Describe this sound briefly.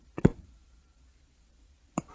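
Stylus tapping and clicking on a tablet screen during handwriting: scattered sharp clicks in a few quick clusters.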